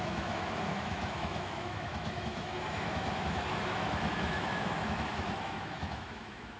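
Tobu Tojo Line electric commuter train passing over a level crossing, a loud steady rumble of wheels on rail that fades from about five and a half seconds in as the last car clears. Level-crossing bells ring under it and come through as the train noise dies away.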